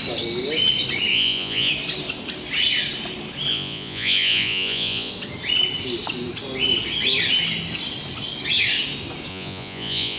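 Caged canaries chirping: short, high, downward-sweeping chirps from several birds, coming in quick clusters one after another.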